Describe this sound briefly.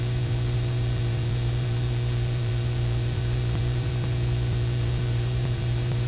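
Loud, steady electrical mains hum with a buzzy stack of overtones, unchanging in level, picked up in the microphone and audio line as interference.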